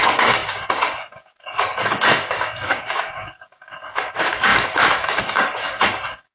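Tarot cards being shuffled by hand: three bursts of rapid papery card clicks and flicks with short pauses between.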